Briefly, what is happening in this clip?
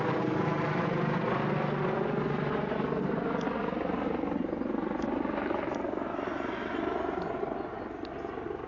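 A low-flying aircraft passing overhead.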